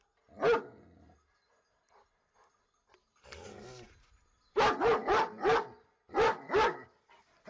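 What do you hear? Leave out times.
German Shepherd barking in loud volleys of short barks.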